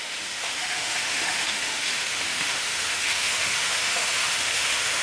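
Tilapia frying in a pan of plenty of hot oil over a low flame: a steady sizzle that grows slightly louder over the first second and then holds.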